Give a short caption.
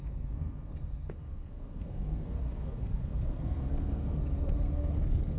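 Honda N-BOX kei car's 660 cc naturally aspirated three-cylinder engine and road noise heard from inside the cabin while driving, a steady low rumble.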